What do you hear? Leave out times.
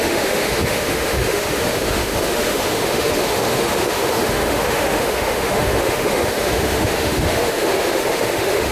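Steady wash of ocean surf breaking on a sandy beach, with an irregular low rumble of wind on the microphone.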